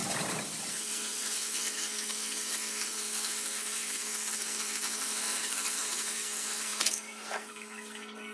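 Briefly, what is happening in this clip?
Electric jigsaw cutting wood in short runs, its motor whine rising at each start and falling as it stops.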